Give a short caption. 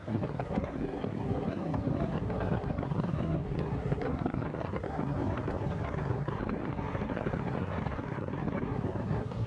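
Two industrial exhaust fans running: a steady, loud rush of moving air with a low steady hum underneath.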